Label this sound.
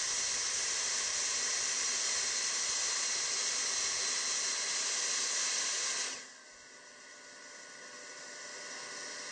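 airbag fan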